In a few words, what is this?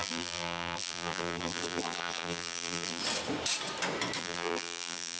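glass bottles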